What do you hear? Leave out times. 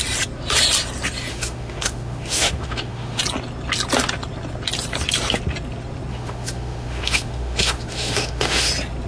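Close-up eating sounds: a spoon clicking and scraping against plastic food containers while rice is scooped and chewed.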